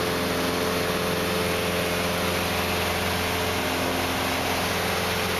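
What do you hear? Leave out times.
Steady drone of a light aircraft's engine and propeller heard inside the cabin in cruise, a low even hum with a rush of air over it.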